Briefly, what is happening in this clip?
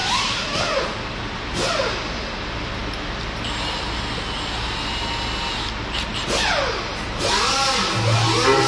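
Cordless drill run in many short bursts, its motor whine rising and falling in pitch with each trigger pull, while drilling new holes.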